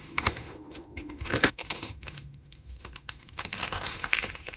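Clear plastic wrapper crinkling and tearing as it is peeled off a strip of Green Stuff two-part epoxy sculpting putty, with scattered sharp clicks from the handled packaging. The crinkling grows busier about three and a half seconds in and runs on until near the end.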